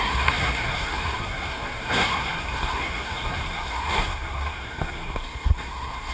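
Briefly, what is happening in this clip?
KTM dirt bike engine under way on a trail, revving up and easing off again and again.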